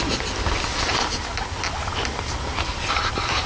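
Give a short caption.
Soft rustling and scattered light clicks of fabric and gear being handled inside a fabric hunting ground blind.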